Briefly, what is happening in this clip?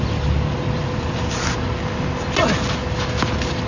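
Tennis ball impacts on a hard court.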